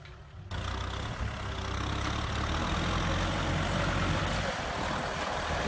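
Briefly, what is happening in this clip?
Kubota M6040SU tractor's diesel engine running steadily under load as it pulls a disc harrow through dry, cloddy soil, with the noise of the discs working the ground.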